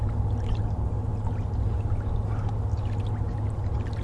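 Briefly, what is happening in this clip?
Sea water sloshing and splashing over a steady low hum.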